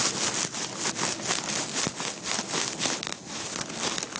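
Handling noise from fingers rubbing and fumbling over a phone's microphone: irregular scratchy rustling with many small clicks and knocks.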